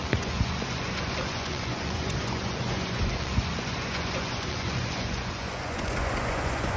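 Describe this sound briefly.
Heavy rain falling steadily on a flooded street, an even hiss without any distinct drops or tones.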